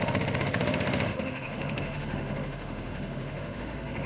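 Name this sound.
diesel engine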